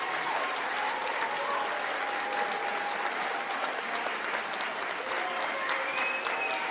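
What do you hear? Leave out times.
An audience applauding steadily, with voices calling out over the clapping.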